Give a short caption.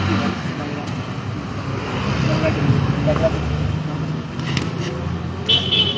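A car driving past on the street.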